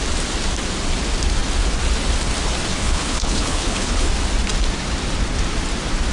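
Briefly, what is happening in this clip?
Steady heavy rain falling, with a few sharp close drip taps scattered through it.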